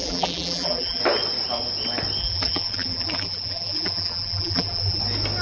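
A steady, high-pitched insect drone that starts abruptly about half a second in and holds, with scattered footsteps on stone stairs.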